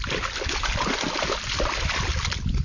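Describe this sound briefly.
Water sloshing and trickling, with an uneven low rumble and surges of hiss.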